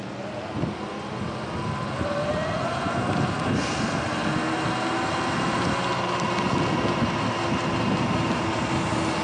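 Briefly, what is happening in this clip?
Sur-Ron electric dirt bike being ridden: a faint motor whine that slides slowly up and down in pitch as the speed changes, over a steady bed of wind and tyre noise.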